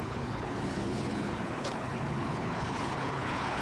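Road traffic passing: a steady rumble of engines and tyres, with one light click about halfway through.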